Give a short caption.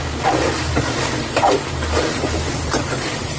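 Chicken curry sizzling steadily in a metal pan on a gas stove, with a scattered few short, sharp clicks and knocks.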